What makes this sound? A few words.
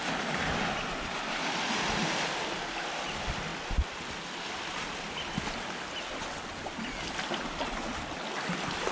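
sea waves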